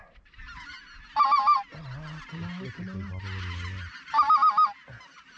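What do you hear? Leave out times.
Greater white-fronted geese (specklebellies) calling.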